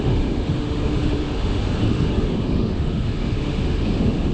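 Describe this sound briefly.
BMW S1000RR's inline-four engine running at low road speed, its pitch rising and falling as the throttle opens and closes.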